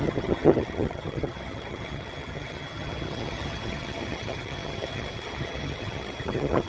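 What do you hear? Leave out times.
Strong wind buffeting the microphone in gusts.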